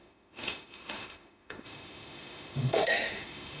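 Soft knocks of cucumber pieces going into a stainless-steel mixer-grinder jar, then a sharp metallic clank about three seconds in that rings briefly.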